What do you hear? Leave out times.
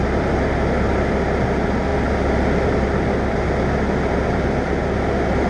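Cessna 172's piston engine and propeller running steadily in flight, heard from inside the cabin.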